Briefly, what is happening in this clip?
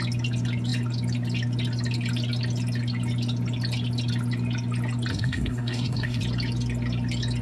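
Aquarium water trickling and bubbling as a dense patter of small drips, over a steady low hum from the tank's equipment.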